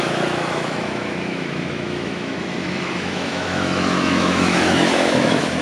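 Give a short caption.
Passing motor vehicle engine.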